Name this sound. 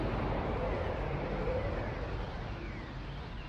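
rumble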